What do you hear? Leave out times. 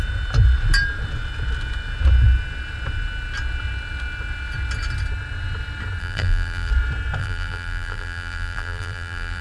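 Cockpit sound in a Cessna 172N: a steady high-pitched whine over a low rumble with irregular thumps, and a few light clicks.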